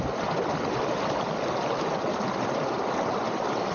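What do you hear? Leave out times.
Shallow mountain stream rushing over rocks close by, a steady rush of water.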